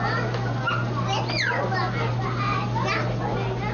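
A toddler's high-pitched babble and short sliding squeals, with the clearest ones about one and a half seconds in, over a steady low hum.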